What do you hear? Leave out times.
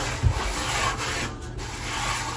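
Hand spreading flour over a countertop work surface.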